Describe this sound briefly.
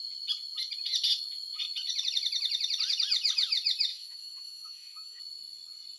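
Asian paradise flycatcher calls, the lure sound used to draw the bird in.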